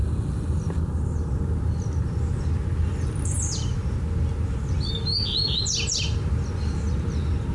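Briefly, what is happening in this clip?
Blue-black grassquit (tiziu) singing.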